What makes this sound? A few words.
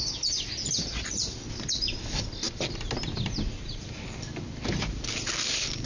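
bird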